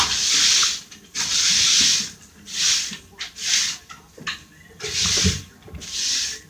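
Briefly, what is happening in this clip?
Close-up eating sounds of horned melon (kiwano) pulp and seeds.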